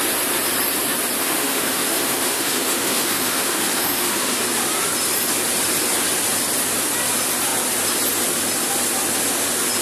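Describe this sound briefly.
Seed processing plant machinery running steadily: belt-driven seed cleaning machines with seed grain pouring through them, a loud, even mechanical noise with a strong hiss.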